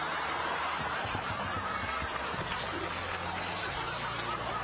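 Studio audience laughing, many voices together.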